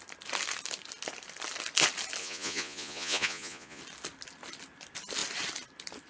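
A food wrapper crinkling and tearing as it is opened by hand: irregular crackles with a few sharper rips, dying away near the end.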